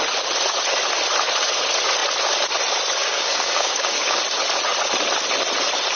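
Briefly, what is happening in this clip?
Heavy rain falling steadily: a continuous, even hiss.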